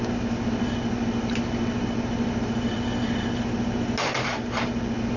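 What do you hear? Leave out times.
A metal spoon clinks and scrapes against a stainless steel pot of mashed potatoes.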